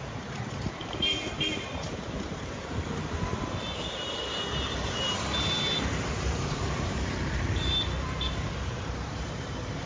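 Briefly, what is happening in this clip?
Busy street ambience: a steady rumble of traffic and people's voices, with short high-pitched vehicle horn beeps several times.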